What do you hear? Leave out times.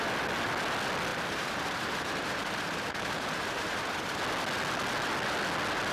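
Steady hiss on the audio feed of the wireless video camera on board a Zagi electric flying wing.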